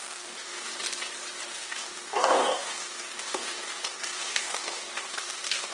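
A pot of sour soup on the stove hisses steadily with light crackles as handfuls of sliced giant taro stem (bạc hà) are dropped in, giving a soft splash about two seconds in and a smaller one near the end. A faint steady hum runs underneath.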